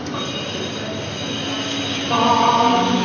One of the noisiest cities in Europe. Some local friends listened to birds singing in their terrace for the first time. Quarantine is revealing our acoustic community.